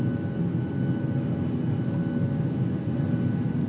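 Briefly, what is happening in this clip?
Airliner turbofan engines at climb power, heard inside the passenger cabin during the climb after takeoff. It is a steady, loud roar with several steady held tones in it.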